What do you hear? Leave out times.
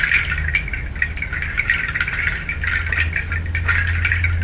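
Hand-held bundle rattle of dried pods shaken continuously.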